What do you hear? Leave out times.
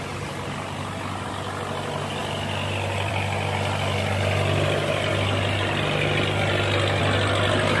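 Boat engines running steadily as boats pass close through the sluice gate, over the rush of water.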